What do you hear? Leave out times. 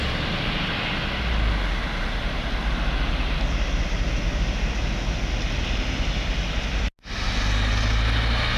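City buses driving on a wet test track, engine noise and tyre spray heard from the trackside.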